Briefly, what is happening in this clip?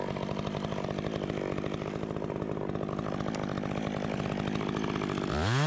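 A steady engine drone runs throughout.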